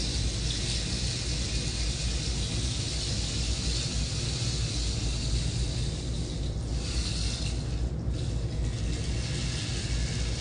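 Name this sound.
singing bowl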